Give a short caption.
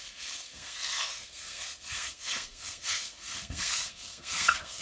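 A broom sweeping a tiled floor: a steady run of quick, repeated scratchy bristle strokes.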